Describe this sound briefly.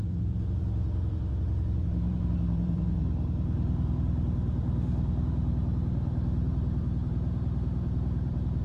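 Mercedes-Benz CLS550's M278 4.7-litre twin-turbo V8 cold-starting through a muffler-deleted exhaust. After a faint click.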